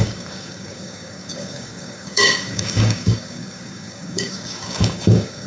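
Metal slotted spoon stirring grated pumpkin and rice in a glass bowl. There is one sharp ringing clink against the glass about two and a half seconds in, then softer knocks and scrapes around three and five seconds in.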